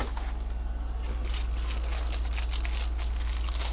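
Plastic packaging and bubble wrap crinkling as hands unwrap a replacement laptop LCD panel. It is quieter at first, then comes in busy, irregular crackles from about halfway in, over a low steady hum.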